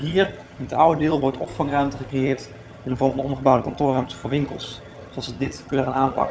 Wijk C, Utrecht, Niederlande - future plans
someone explaining the plans for the development of the inner city of utrecht to students in an information center
Utrecht, The Netherlands, 7 May